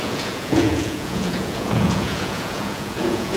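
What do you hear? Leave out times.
Steady hiss with irregular soft bumps, rustles and light knocks: handling noise as the altar vessels are moved and cleared.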